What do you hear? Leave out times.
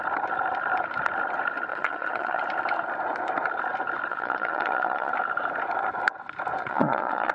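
Underwater sound picked up by a submerged camera: a steady drone with a high tone running through it, scattered sharp clicks, and a few short gurgles.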